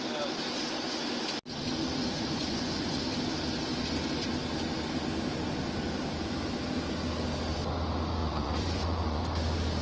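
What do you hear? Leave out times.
Steady in-flight noise inside a Boeing 737 flight deck.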